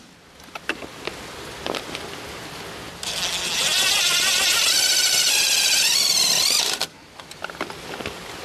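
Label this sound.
power drill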